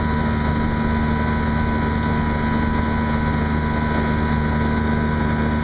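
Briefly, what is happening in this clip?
Force 25 two-stroke outboard motor running steadily at an even speed, its pitch unchanging.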